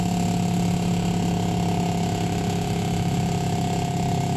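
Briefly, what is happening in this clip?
1975 Dodge Bighorn tandem tractor's diesel engine running under way, heard from inside the cab: a steady pitched drone.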